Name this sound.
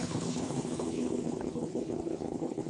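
rally car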